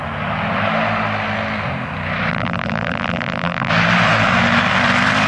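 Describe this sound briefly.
Motorcycle engines revving hard as the bikes launch and accelerate down a drag strip, pitch climbing and dropping back at each gear change.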